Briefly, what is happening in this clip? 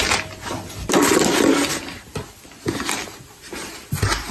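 Plastic and glass food containers being handled and packed into a canvas tote bag.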